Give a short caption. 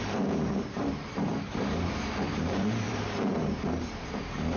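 Semi truck's diesel engine running loudly as the rig rolls slowly forward.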